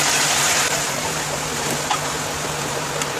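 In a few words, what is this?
sizzling pan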